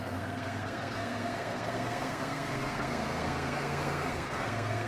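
Yamaha Tracer 7's parallel-twin engine running steadily as the motorcycle rides through a narrow rock tunnel.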